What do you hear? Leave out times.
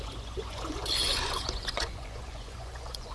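River water running steadily over the rocks of a broken dam and its small waterfall.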